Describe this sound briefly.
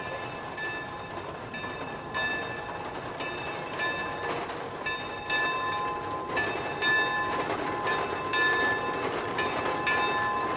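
Shay geared steam locomotive No. 5 moving slowly, growing louder as it comes closer.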